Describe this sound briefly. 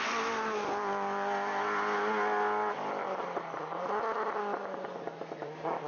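Hill-climb race car's engine at high revs as it passes and pulls away up the course.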